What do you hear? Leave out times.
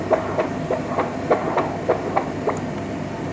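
Echo machine's Doppler audio.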